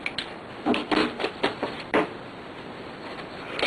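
Sheets of computer paper being cut in half along a wooden ruler and handled: a few short, sharp paper rustles and clicks in the first two seconds, then quiet.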